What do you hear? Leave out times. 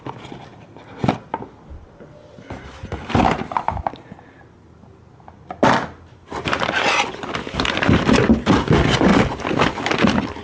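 Plastic packaging crinkling and cardboard boxes rustling as boxed car parts are handled.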